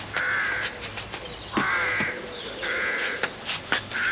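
A crow cawing over and over, four harsh caws about a second apart, with a few light clicks underneath.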